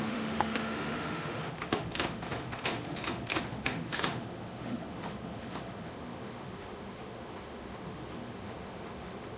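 A calico cat clawing vigorously: a quick run of about a dozen sharp scratching rasps starting about a second in and lasting some three seconds. The cat is excited by a stray cat outside.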